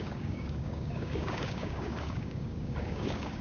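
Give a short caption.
Water splashing and sloshing as a large net is dragged through shallow, muddy water by people wading. Several short splashes come and go over a steady low rumble.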